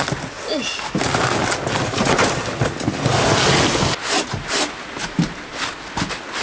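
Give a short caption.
Irregular scraping and knocking as a heavy cardboard mattress box is shifted and a sponge is rubbed over a van's bare metal floor.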